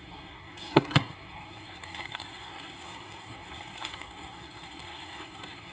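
Wire whisk stirring thick creamed butter-and-sugar batter in a glass mixing bowl, a soft scraping with light ticks of the wires against the glass. About a second in, two sharp clinks of glass close together.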